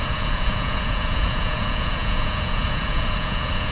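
Steady background noise in a pause between sentences: a low hum or rumble with a faint hiss, with no distinct events.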